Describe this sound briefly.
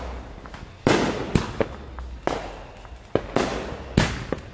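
Aerial fireworks going off in a continuous run of sharp bangs and pops, often several in quick succession.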